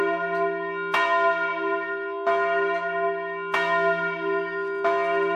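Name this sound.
church bell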